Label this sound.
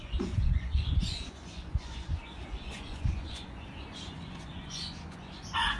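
rooster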